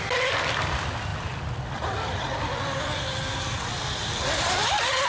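Brushless 2845 motor of a homemade RC rigger boat whining at high speed. The whine drops away within the first second as the boat runs off, then grows louder again near the end, its pitch bending as the boat comes back past.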